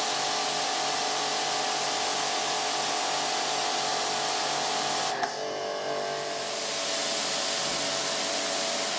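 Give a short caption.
NESCO high-pressure washer running, its water jet hissing steadily as it blasts a motorcycle's chain and swingarm.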